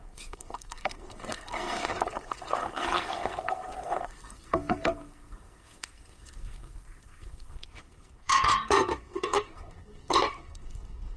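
Rice poured into a large aluminium pot of boiling water, a hissing, splashing wash over a couple of seconds. Then come sharp metallic knocks with a brief ring, loudest near the end, as the aluminium lid is handled and set on the pot.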